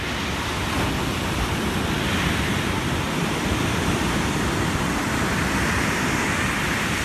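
Ocean surf breaking and washing up the beach: a steady rush that swells through the middle and eases near the end.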